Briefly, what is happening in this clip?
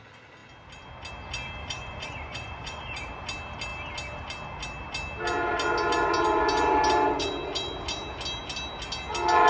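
A locomotive's multi-note air horn sounding the grade-crossing pattern: two long blasts, a short one, and a last long one that drops in pitch as the train passes.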